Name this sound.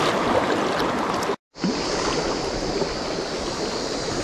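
river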